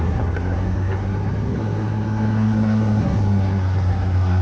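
Steady drone of a Cessna light aircraft's piston engine and propeller, heard from inside the cabin in cruise, a low even hum with no change in pitch.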